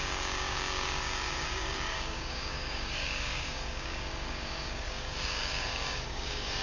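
Mini excavator's diesel engine running steadily at working speed, with hydraulic whine, while its hydraulic drive head turns a steel pier shaft into the ground.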